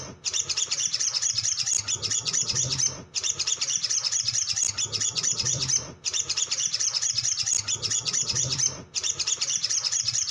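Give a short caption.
Male olive-backed sunbird singing energetically.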